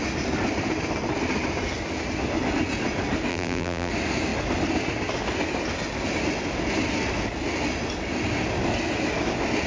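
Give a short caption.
A long string of coal gondola cars on a freight train rolls past, their steel wheels making a steady rumble on the rails.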